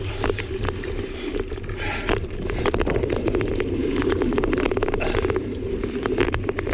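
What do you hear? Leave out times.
Mountain bike riding fast over dirt singletrack, heard from a bike-mounted camera: the knobby tyres roll and wind buffets the microphone, with frequent clicks and rattles as the bike hits bumps.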